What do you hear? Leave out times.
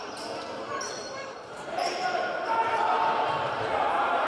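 Echoing gym sound of a basketball game in progress.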